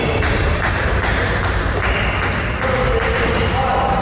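Rubber-soled court shoes squeaking in short chirps on a badminton court, with a regular tapping about two to three times a second and voices in the hall.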